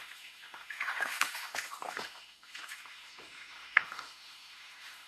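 A hooked fish splashing and thrashing at the water's surface as it is played on a bamboo pole, in irregular bursts of splashes with one sharp, loud splash about four seconds in.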